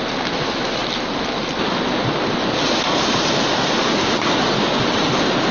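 Charcoal fire in a tabletop grill crackling: two sharp pops about a second and a half apart over a steady hiss.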